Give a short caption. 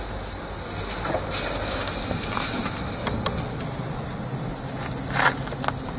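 Live-steam model of the narrow-gauge locomotive Yeo.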